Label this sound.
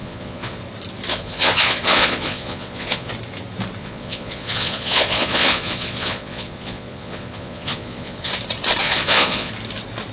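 card pack wrapper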